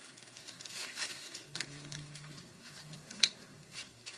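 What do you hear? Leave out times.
Puppy chewing raw meat: irregular wet bites and crunches.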